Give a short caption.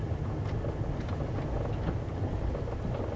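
Car engine and tyre noise heard from inside the cabin, a steady low rumble while driving slowly, with a few faint clicks and knocks.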